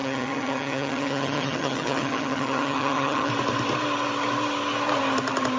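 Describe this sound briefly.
Countertop blender motor running continuously with a steady whine as thick flocão mush is spooned into the egg, oil and sugar batter. The whine sinks slowly in pitch and drops a step further late on: the motor is slowing under the thickening batter, which it soon can no longer blend.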